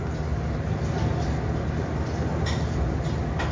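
Steady low rumble throughout, with a wooden spoon stirring and mashing thick porridge in an aluminium pot, knocking lightly against the pot twice near the end.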